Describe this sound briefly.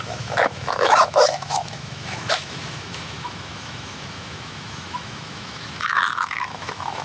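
An animal calling in short, irregular whines and yelps that bend up and down in pitch, in two clusters.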